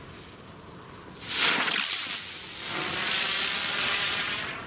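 Sonnenvogel spinning firework going off: about one and a half seconds in it bursts into a loud hiss of spraying sparks that dips briefly, swells again and fades out near the end.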